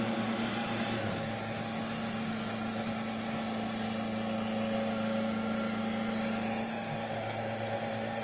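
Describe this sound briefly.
JCB tracked excavator's diesel engine running steadily as the machine digs, heard close up.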